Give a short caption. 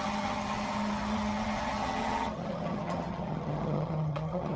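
Turbocharged Subaru STI race car's engine at full throttle, heard from inside the stripped, caged cabin.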